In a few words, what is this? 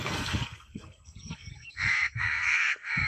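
crow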